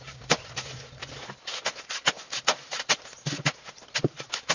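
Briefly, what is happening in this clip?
Steel shovel working a pile of sand and cement mix.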